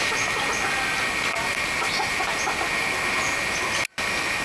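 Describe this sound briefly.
Outdoor ambience.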